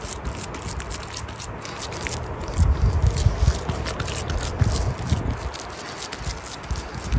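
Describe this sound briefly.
Hands pressing and patting minced pork flat on a wooden cutting board.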